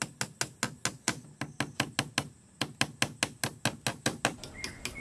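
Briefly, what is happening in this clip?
Wood being worked by hand with a cutting tool.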